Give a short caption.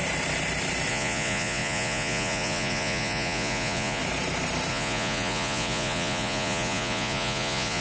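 Willys Jeep running steadily as its front winch slowly drags it up a muddy track, a low engine drone with a steady high whine on top.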